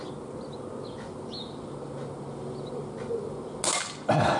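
A single shot from an ASG Schofield 6-inch CO2 pellet revolver about four seconds in: one sharp crack, followed by a brief rougher noise. Faint birdsong before the shot.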